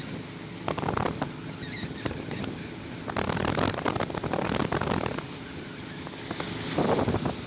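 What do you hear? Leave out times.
Sea water rushing and splashing along the hull of a steel work boat under way in choppy sea, with wind buffeting the microphone.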